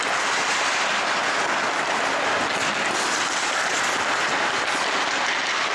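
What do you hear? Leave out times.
Loud, steady noise of an indoor ice rink during a hockey drill: skates and sticks on the ice with voices mixed in.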